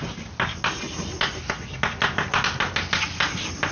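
Chalk writing on a blackboard: a quick, irregular run of sharp clicks and taps, about four a second, as the chalk strikes and drags across the slate.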